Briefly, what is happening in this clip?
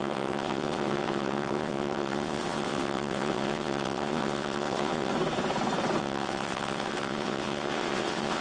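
Sikorsky UH-60 Black Hawk helicopter hovering with a slung load, its rotor and twin turboshaft engines running steadily and loudly.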